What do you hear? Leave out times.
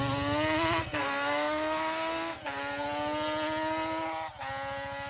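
Sport quad engine accelerating hard from a standing start and shifting up through the gears, with four brief breaks where the pitch drops back at each upshift.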